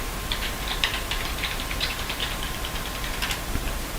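Computer keyboard typing: a run of quick, faint key clicks that stops about three and a half seconds in, as a password is keyed in at a terminal prompt.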